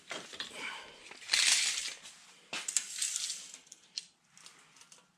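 Hand tools being moved on a cluttered workbench and a tape measure pulled out, with a knock at the start, a scraping rustle about a second in, then a few light clicks.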